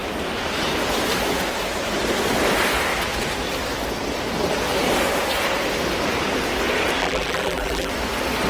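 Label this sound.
surf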